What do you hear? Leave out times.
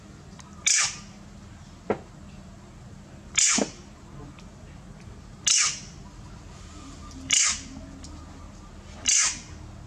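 Hand-pumped plastic spray bottle spraying onto a monkey's wound.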